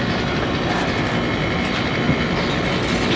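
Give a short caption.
Electric vacuum pump running steadily while it pulls a deep vacuum on a car air-conditioning system before the refrigerant charge.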